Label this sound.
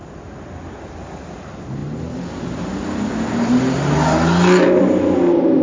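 car engine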